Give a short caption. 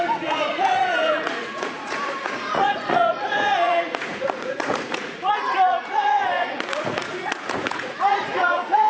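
Raised voices shouting and calling out, sometimes several at once, with a few sharp thumps among them.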